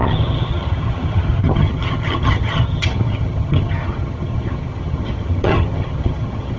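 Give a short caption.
Knife slicing raw red meat on a wooden cutting board, with several sharp knocks as the blade strikes the board at irregular intervals.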